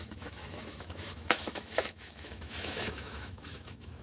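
Cardboard packaging being handled as a boxed Funko Pop figure is pulled out of its cardboard shipping box: scraping and rustling of cardboard and packing, with a couple of sharp knocks near the middle and a longer rustle a little after.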